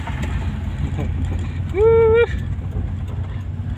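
Steady low rumble of road and engine noise inside a car's cabin at highway speed. About two seconds in, a brief loud pitched sound rises slightly, holds for half a second, then stops suddenly.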